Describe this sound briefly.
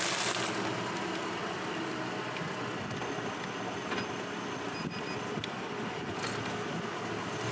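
A car tyre rolling slowly over crunchy things on asphalt, crackling and crunching in long stretches, with the car's engine idling underneath.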